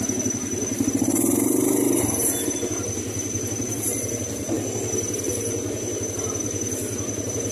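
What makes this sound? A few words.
vehicle engine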